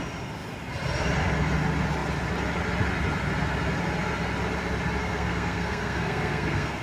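Engine of a large girder transporter running steadily with a low, even hum. It dips briefly about half a second in.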